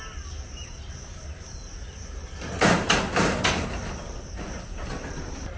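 Level-crossing boom barriers clattering as they come to rest closed: a quick run of four or five loud knocks about two and a half seconds in, over a steady insect buzz.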